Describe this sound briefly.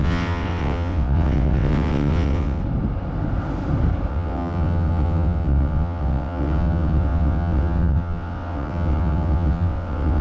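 Z class tram running along a street, its wheels and body rumbling and rattling on the rails, heard through an open tram window.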